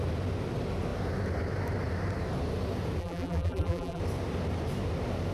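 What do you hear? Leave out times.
Spray booth ventilation fan running: a steady deep hum under an even rush of moving air.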